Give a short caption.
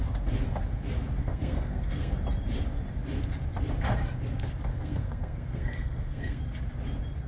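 Durango & Silverton narrow-gauge steam train running.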